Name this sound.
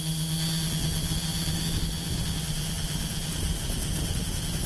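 multirotor drone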